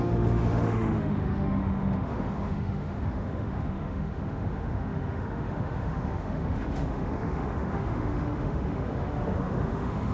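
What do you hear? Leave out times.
Steady road traffic noise.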